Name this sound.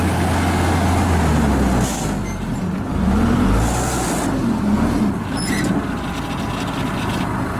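combine harvester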